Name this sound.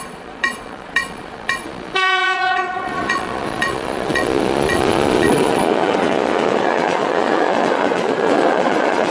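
train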